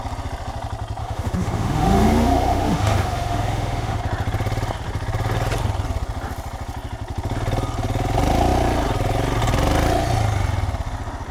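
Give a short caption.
Royal Enfield Himalayan's 411 cc single-cylinder engine running as the motorcycle is ridden, its note rising and falling a few times with the throttle.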